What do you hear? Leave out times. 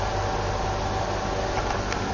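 Steady mechanical hum inside a 1975 MAN elevator car.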